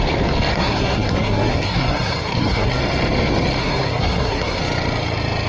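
Motorcycle engine running at a steady speed while the bike is ridden, a steady engine note over a rough low rumble.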